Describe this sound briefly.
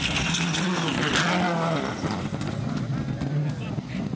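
Rally cars' turbocharged four-cylinder engines at full throttle on a gravel stage. The engine note climbs and drops again and again through gear changes and lifts off the throttle.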